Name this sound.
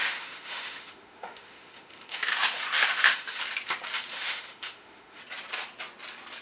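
parchment paper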